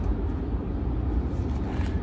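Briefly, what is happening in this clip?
Steady low background rumble.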